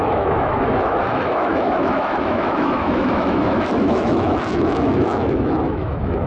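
F-16 fighter jet's Pratt & Whitney F100 turbofan running loud and steady in afterburner as the jet pulls a high-g display turn, fading slightly near the end.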